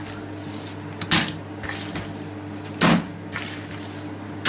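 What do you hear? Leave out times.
A large mass of minced-meat cutlet mixture being lifted and slapped down onto a metal tray.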